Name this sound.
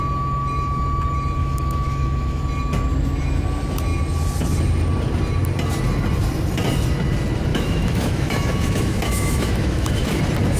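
passenger train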